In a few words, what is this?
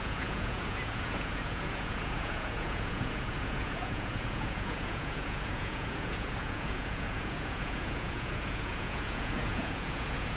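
animal chirp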